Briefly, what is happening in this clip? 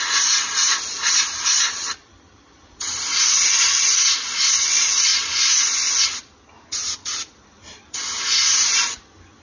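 Gravity-feed airbrush spraying paint in on-off bursts of hiss as the trigger is worked: two short bursts.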